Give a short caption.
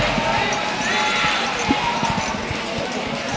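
A near-quiet pause: faint room ambience with distant murmured voices and a few soft knocks.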